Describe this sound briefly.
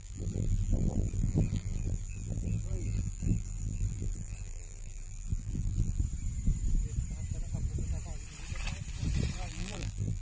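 Wind buffeting the microphone as an uneven low rumble.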